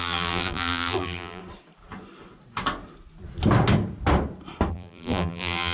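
A cordless drill-driver runs on the self-tapping roofing screws of a sheet-metal wall flashing on a metal-tile roof: one run for about the first second, another starting near the end. In between come several sharp knocks and rattles.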